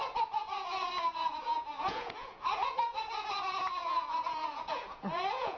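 Babies laughing in long, high-pitched peals, each sliding slowly down in pitch, with quick pulsing bursts of laughter at the start and again near the end.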